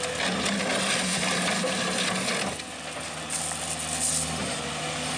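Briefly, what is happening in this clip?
1998 New Holland LX665 skid steer's turbocharged diesel engine running under load as the loader drives and turns, its speed rising and falling.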